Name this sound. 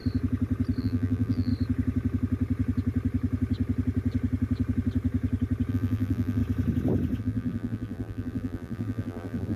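engine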